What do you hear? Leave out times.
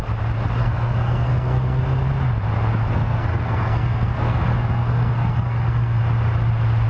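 Motorcycle engine running at speed, with wind buffeting the microphone. The engine note holds steady and shifts in pitch a few times with throttle and gear changes.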